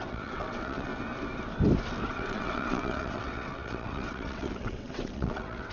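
Niner e-RIP 9 electric mountain bike ridden along a dirt trail: a steady motor whine over rolling tyre and trail noise, with one heavy thump about one and a half seconds in.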